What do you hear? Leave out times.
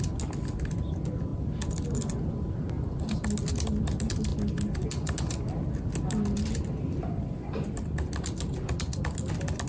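Typing on a computer keyboard: quick, irregular key clicks over a low, steady background hum.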